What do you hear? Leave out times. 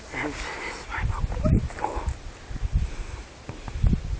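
Canada geese calling on a pond.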